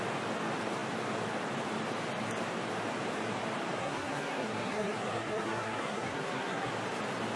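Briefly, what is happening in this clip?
Steady interior noise inside a JR East E233-series electric car: an even rushing hiss with a faint constant low hum, with no motor whine rising or falling and no rail-joint clicks.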